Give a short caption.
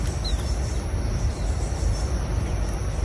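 Baby chick peeping in short, high cheeps scattered throughout, over a steady high insect-like drone and low wind rumble.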